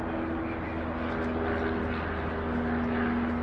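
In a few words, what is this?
jet engine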